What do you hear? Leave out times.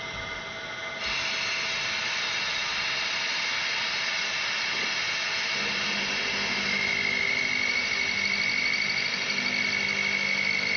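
Bridgeport milling machine running with the cutter taking a cut.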